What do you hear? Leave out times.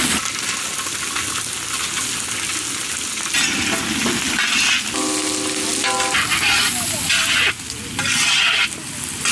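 Curry leaves and green chillies sizzling in hot oil, with steady frying hiss.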